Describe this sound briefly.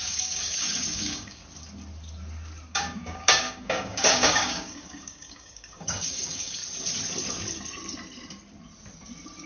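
Kitchen tap running into a stainless steel sink while dishes are rinsed under it, with a few sharp clinks of crockery.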